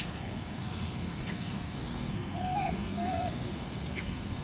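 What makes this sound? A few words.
bird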